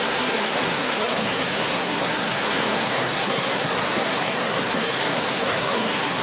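A rain-swollen woodland stream rushing over rocks in white-water rapids: a steady, even rush of water.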